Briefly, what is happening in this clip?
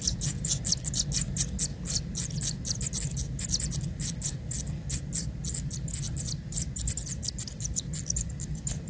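Kingfisher nestlings begging for food.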